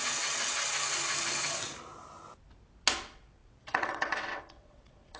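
Lego Technic gear train: a steady whir from the driving motor for about two seconds, which then stops. Then a sharp plastic snap, a burst of clicking and grinding from the plastic gears and axles as the input axle is forced round by hand, and a few smaller clicks near the end. The gear train is being strained until parts give: it leaves axles bent and an 8-tooth gear broken.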